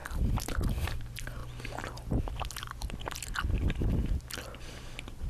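Close-up chewing of mochi, with irregular mouth clicks as it is bitten and worked.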